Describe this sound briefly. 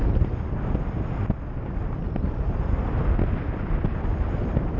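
Wind rushing over the microphone of a motorcycle-mounted camera as the motorcycle rides along, its engine running underneath.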